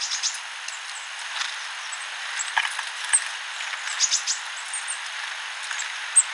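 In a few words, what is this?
bird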